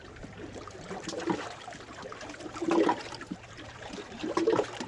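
Small waves lapping and sloshing among shoreline rocks, with a few louder splashes at irregular intervals.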